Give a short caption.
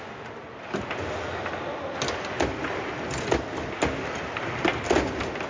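Foosball rally: the ball being struck by the plastic players and knocking around the table.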